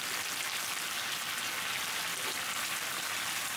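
Stem wakame simmering in a frying pan, its dashi, soy and mirin sauce boiling hard and sizzling with a steady crackle as it is cooked down to a glaze.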